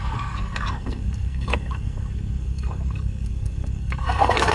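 A hooked redfish thrashing at the surface: a loud splash of water near the end, over a steady low rumble.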